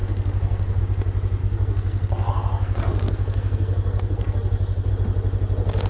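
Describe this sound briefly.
Motorcycle engine idling steadily with an even, fast pulse.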